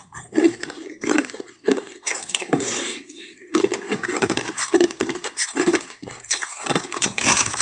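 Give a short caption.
Crushed ice being chewed: a dense run of crisp crunches with a steady chewing rhythm.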